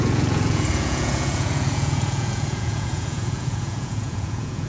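A small engine running steadily, a low pulsing hum that eases off slightly in the last second or two.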